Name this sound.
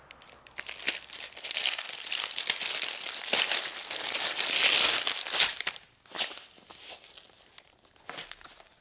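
plastic wrapping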